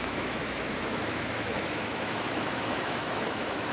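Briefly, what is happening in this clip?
Heavy, steady rain pouring down onto waterlogged ground and fields: the first rain bands of an approaching typhoon.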